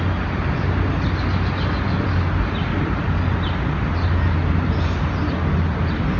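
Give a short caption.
Steady outdoor background: a constant low hum and hiss, with small birds chirping briefly now and then.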